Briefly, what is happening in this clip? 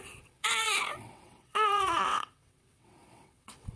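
Newborn baby fussing in short whimpers.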